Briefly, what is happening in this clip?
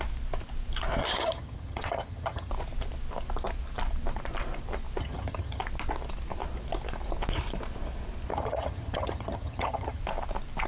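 A person chewing and biting crunchy food close to the microphone, with irregular crunches and a few sharper, louder bites.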